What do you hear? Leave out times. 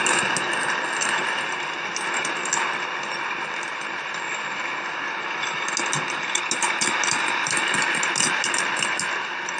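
Stockpiled fireworks going off en masse in the distance.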